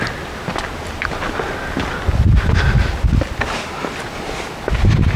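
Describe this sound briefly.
Footsteps and scuffs on bare summit rock while walking.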